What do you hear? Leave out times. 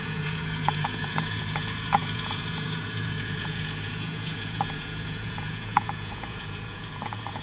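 Underwater ambience picked up by a camera below the surface: a steady low hum under a hiss, with scattered sharp clicks and crackles.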